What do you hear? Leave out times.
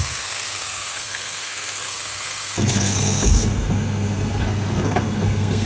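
Brussels sprouts, mushrooms, carrots and a kipper sizzling in olive oil in a frying pan, with a wooden spatula scraping and knocking as they are stirred.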